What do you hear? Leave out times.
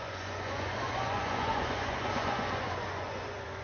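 Cat 953D track loader's diesel engine running and revving up and down as it works.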